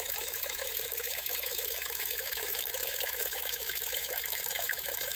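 Water running steadily, a continuous trickling and splashing from a small water feature.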